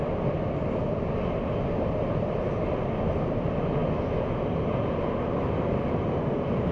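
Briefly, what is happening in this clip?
Kharkiv metro train running between stations, heard from inside the carriage: a loud, steady rumble of wheels on rail.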